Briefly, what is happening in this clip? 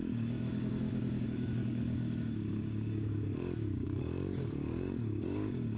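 Small single-cylinder four-stroke SSR pit bike engine being ridden, its pitch rising and falling over and over as the throttle is opened and closed.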